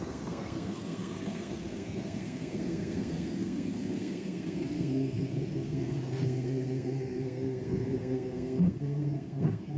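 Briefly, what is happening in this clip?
GWR Hall class steam locomotive No. 4953 'Pitchford Hall' moving slowly past at close range.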